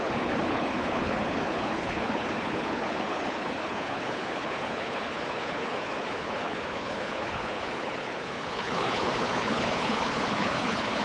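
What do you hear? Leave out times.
Fast-flowing mountain river rushing over stones, a steady hiss of water.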